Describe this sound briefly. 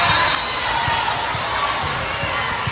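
A volleyball rally in an echoing gym: the ball is struck by hands and arms several times.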